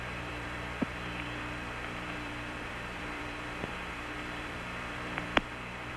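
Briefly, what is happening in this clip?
Hum and hiss of the Apollo 11 air-to-ground radio channel, open with no voice on it. A low hum pulses gently over steady static, and several sharp clicks are scattered through it.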